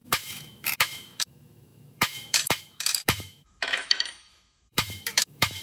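Metal tools clinking and tapping against a dimpled aluminium baffle plate and a steel welding table: about fifteen sharp, irregular knocks, some ringing briefly, with a short pause just before five seconds in.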